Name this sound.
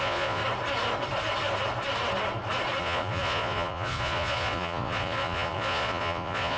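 starter motor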